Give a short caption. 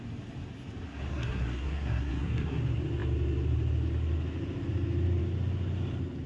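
Truck engine and road noise heard from inside the moving cab.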